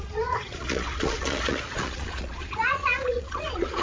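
Water splashing several times, with a child's high voice calling in the background.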